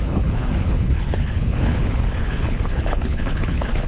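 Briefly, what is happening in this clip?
Wind buffeting the action camera's microphone during a fast mountain-bike descent, with scattered clicks and rattles of the bike jolting over the rough trail.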